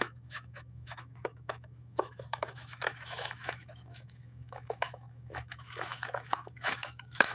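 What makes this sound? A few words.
plastic packaging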